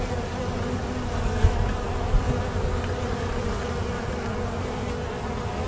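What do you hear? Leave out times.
Honey bees buzzing at a hive entrance, a steady hum.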